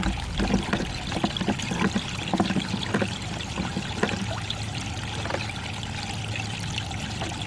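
Water trickling steadily, with scattered small plinks, more of them in the first half.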